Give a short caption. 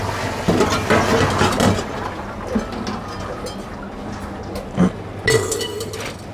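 Kitchen knife and stainless steel cake frame clinking, knocking and scraping on a steel worktop. Scattered metal clinks.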